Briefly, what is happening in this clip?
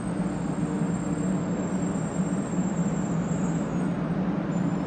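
500 Series Shinkansen pulling slowly into a station platform: its running rumble grows steadily louder as it nears.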